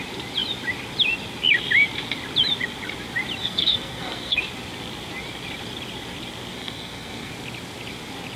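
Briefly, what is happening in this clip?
Wild birds calling in the bush: many short, high chirps and whistles come and go over a steady background hiss.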